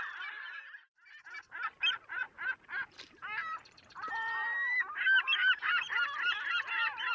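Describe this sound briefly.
A flock of waterbirds calling loudly and without let-up, many calls overlapping.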